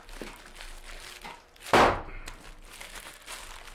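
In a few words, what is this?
clay block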